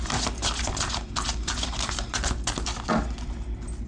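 Tarot cards being shuffled and handled: a run of quick papery flicks and taps, with one sharper slap of a card about three seconds in.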